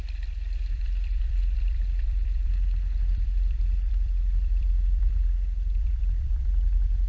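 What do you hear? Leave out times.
Small expedition boat under way: a steady low rumble with water hissing along the hull.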